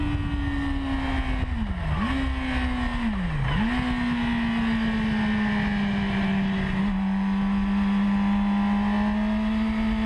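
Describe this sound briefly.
2008 Yamaha YZF-R6's 599 cc inline-four engine at speed, heard from the bike. The revs rise and fall with the throttle.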